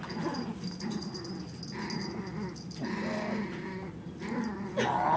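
Small puppy growling while it tugs on a toy in a game of tug-of-war; the growling grows louder and higher near the end.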